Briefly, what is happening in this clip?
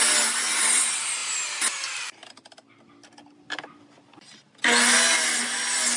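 Electric miter saw cutting pine boards: four bursts of motor whine and blade noise, each starting suddenly and tailing off as the saw winds down. Before them come a few light clicks and taps.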